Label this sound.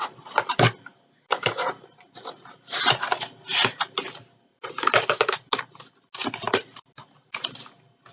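packaging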